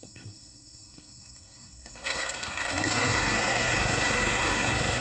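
A knock and a few light clicks at the sprayer's engine, then the small gasoline engine driving the high-volume sprayer pump starts about two seconds in and settles into a steady run.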